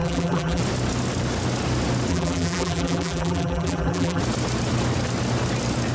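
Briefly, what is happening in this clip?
Packard-built Rolls-Royce Merlin V-12 engines of an Avro Lancaster running steadily on a ground engine run, propellers turning, a deep even drone with no change in pitch.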